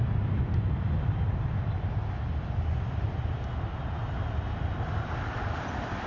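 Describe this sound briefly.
Delta Boeing 757 landing low overhead: a loud, low jet rumble builds.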